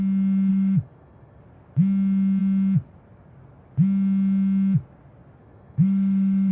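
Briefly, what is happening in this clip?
Smartphone ringing with an incoming call.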